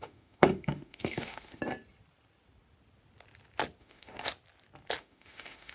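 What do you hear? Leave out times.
Hands squishing, stretching and folding a clear slime mixed with foam beads and glitter: irregular sticky crackling and popping, with a couple of short quiet pauses.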